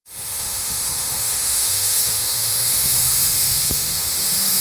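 Narrow-gauge steam locomotive hissing steadily as it pulls its train away, with a low rumble underneath. One sharp click sounds a little before four seconds in.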